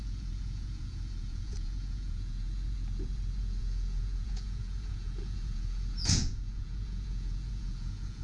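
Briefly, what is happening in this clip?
1999 Ford F-250 Super Duty's 7.3-litre Power Stroke turbo-diesel V8 idling steadily.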